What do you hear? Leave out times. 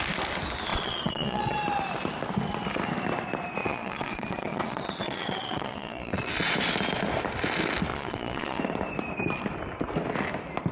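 Many fireworks going off at once: a steady stream of bangs and crackles.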